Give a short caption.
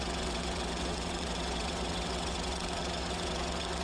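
Film projector running steadily, with an even whirr and a fast clatter from the film-advance mechanism.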